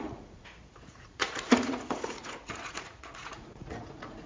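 A run of small, sharp clicks and taps, densest from about a second in to about three and a half seconds in, from small objects being handled on a work surface.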